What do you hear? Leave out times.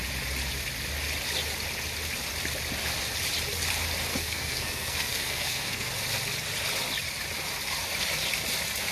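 Water sloshing and splashing as a dog wades through a shallow fountain basin.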